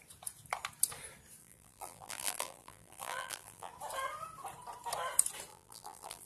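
Light clicks and rustles of a plastic wiring connector and wires being handled, with chickens clucking faintly in the background.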